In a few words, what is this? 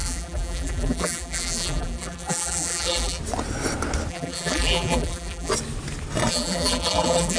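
hand auger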